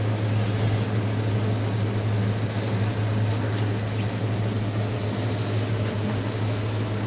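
Steady low room hum, with a few faint scrapes of metal handling as an AR-15 barrel-extension alignment rod is worked back out of the upper receiver.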